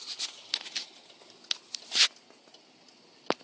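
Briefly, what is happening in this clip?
Handling noise from a handheld camera being moved about.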